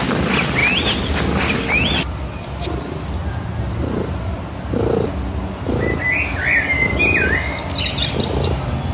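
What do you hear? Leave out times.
Tabby cat purring close to the microphone, a steady low rumble, with small birds chirping in short bursts in the background.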